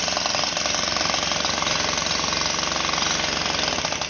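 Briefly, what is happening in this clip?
Makita HM1306 electric demolition hammer chiselling into concrete: a loud, rapid, steady hammering.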